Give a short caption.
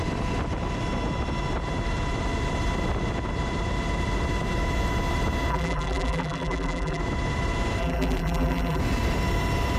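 UH-60 Black Hawk helicopter in flight, heard from inside the cabin at the open door: loud, steady rotor and engine noise with a steady high whine running through it.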